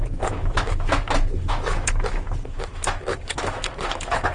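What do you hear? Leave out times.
Close-miked eating sounds: a cucumber slice bitten and crunched.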